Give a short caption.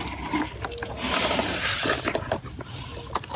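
Plastic toy excavator clacking as its arm is worked, with its bucket scraping and digging through gravelly dirt. There are sharp clicks throughout.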